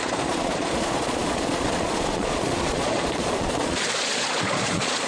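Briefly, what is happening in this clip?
Steady rush of rinse water pouring and splashing out of a large aluminium vessel onto wet ground as crabs are washed.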